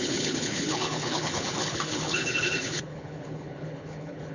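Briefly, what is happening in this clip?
Teeth being brushed with a toothbrush, a soft scrubbing over a steady low hum.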